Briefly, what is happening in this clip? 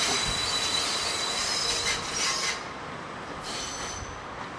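Train wheels squealing against the rails as a train runs on standard-gauge track.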